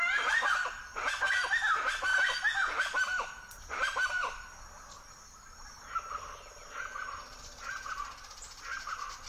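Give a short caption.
Forest birds singing and calling, short repeated chirps throughout.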